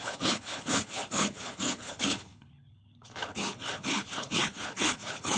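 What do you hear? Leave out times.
Hand saw cutting a small piece of wood in quick back-and-forth strokes.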